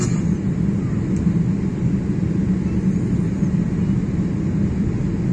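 Steady low roar of a jet airliner's engines and airflow heard inside the passenger cabin in flight, with one brief click under half a second in.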